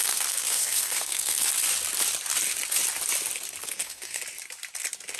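Small plastic zip-lock bags of diamond-painting drills crinkling as they are handled and laid out, louder over the first few seconds and quieter near the end.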